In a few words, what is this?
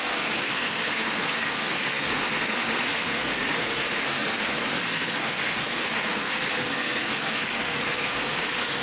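insects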